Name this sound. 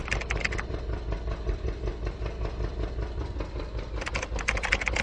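typing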